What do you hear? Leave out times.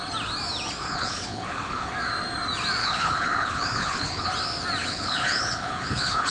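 A dense chorus of many birds calling over one another without pause, with a faint steady hum underneath and a few brief low rumbles.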